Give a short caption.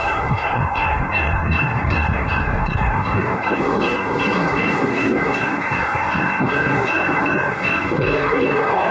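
Approaching freight train led by a BNSF SD70MAC diesel-electric locomotive, heard from far off.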